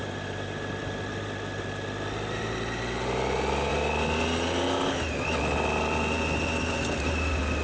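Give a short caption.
A motorcycle engine heard from an onboard camera while riding.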